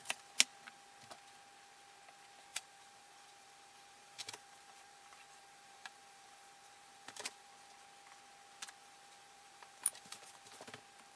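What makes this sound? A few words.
bar clamp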